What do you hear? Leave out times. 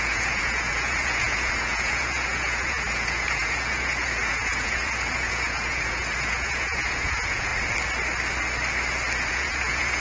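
Steady rain falling on a leafy tree canopy, an even hiss that does not change.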